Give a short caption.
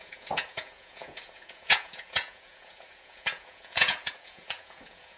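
Kitchen clatter: irregular sharp clicks and knocks of utensils, dishes and jars being handled.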